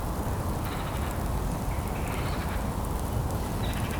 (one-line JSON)
{"title": "Abbey Wood, Belvedere, Greater London, UK - Tanya Boyarkina - Abbey Wood on a snowy day", "date": "2013-01-19 14:45:00", "description": "Snowy ambience in Abbey Wood.", "latitude": "51.49", "longitude": "0.12", "altitude": "46", "timezone": "Europe/London"}